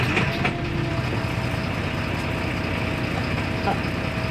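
Interior of a 2001 MAN NL222 city bus: its diesel engine and drivetrain running steadily, heard through the passenger cabin. A thin steady whine sets in about a second in.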